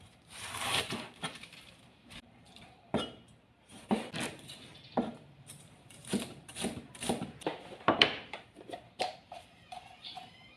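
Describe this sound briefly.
Cleaver chopping green onions on a cutting board.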